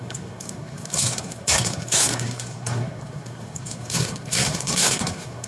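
Foil trading-card pack wrapper crinkling as it is handled and torn open, in a run of short crackly bursts.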